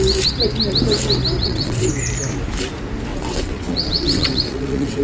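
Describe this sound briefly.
A small bird singing in short runs of rapid high chirps.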